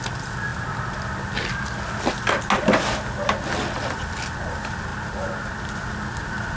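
A few sharp snips and crackles of hand pruning shears cutting through ginger stalks and rhizomes in a clump of potting soil, bunched together about two and a half seconds in, over a steady low hum.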